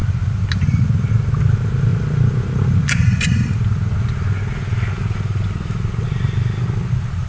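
Small fishing boat's engine running with a steady low drone, with a few faint clicks about half a second in and near the middle.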